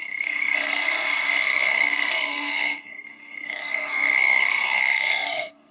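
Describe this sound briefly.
A turning tool cutting the top of a spinning wooden blank on a wood lathe, a steady scraping hiss as shavings come off. The cut runs in five passes, with four short breaks where the tool lifts off the wood.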